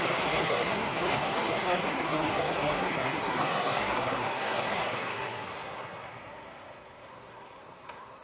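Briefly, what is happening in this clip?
Two Keio Inokashira Line 1000 series electric commuter trains pass over a level crossing one after the other.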